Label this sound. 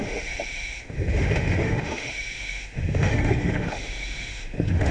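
water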